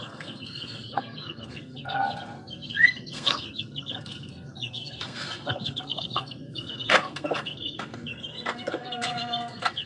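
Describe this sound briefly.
Young chicks peeping on and on in a high, rapid chorus, with a hen's lower clucking calls now and then and many sharp taps scattered throughout as the birds peck at a plastic and mesh feeder.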